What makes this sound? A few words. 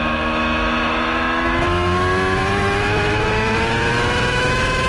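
motorcycle engine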